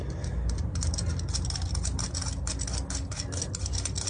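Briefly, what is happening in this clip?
Small metal parts of an exhaust whistle kit, its bolts, nuts and a thin steel bracket, clicking and clinking in the hands as they are fitted together, in many small, irregular ticks.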